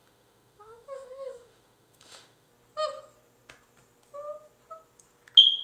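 A few short, high-pitched vocal calls. The first, about a second in, wavers in pitch, and three shorter calls follow. Near the end comes a sharp high squeak, the loudest sound.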